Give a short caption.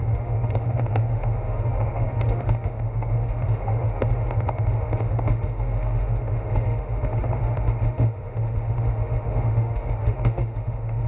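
Bicycle rolling along a concrete path, heard through a handlebar-mounted GoPro Hero 4: a steady low rumble of wind and road vibration with frequent small ticks and rattles.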